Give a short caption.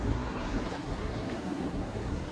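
Sea waves surging and washing against shore rocks, with wind buffeting the microphone.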